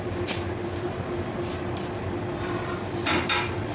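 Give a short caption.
Gas torch hissing while hot glass is worked, with scattered sharp clinks of steel glassworking tools against the glass and the metal rod.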